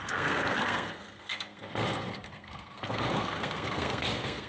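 Aluminium sliding screen door rolling along its track in two rushing swells of about a second each, with a few sharp clicks and knocks of the frame and latch.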